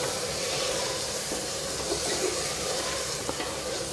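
Whole masoor lentils and fried potatoes sizzling steadily in oil and masala in a pressure cooker, stirred with a wooden spatula that gives a few faint scrapes and taps.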